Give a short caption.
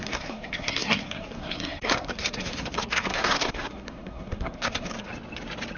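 Baking paper crinkling and rustling in irregular small crackles as pastry dough on it is pressed by hand into a silicone mould.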